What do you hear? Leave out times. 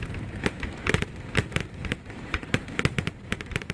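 Aerial firework shells bursting in quick succession: a dense, irregular string of sharp bangs and crackles with no let-up.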